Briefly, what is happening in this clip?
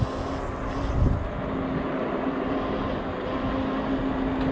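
Zero 11X dual-motor electric scooter under way: a steady hub-motor whine that glides up and down in pitch as speed changes, over wind and tyre noise on the road. A few thumps come from bumps in the road.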